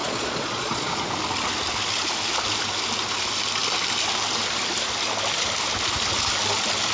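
Water pouring steadily from a natural spring spout into a rocky pool: an even, continuous rushing hiss.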